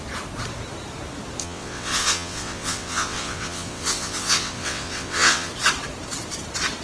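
Paintbrush bristles stroking and dabbing acrylic paint onto a stretched canvas: faint, short scratchy strokes, coming thicker and quicker from about two seconds in.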